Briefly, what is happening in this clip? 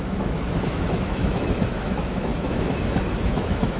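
Express passenger train running on the track.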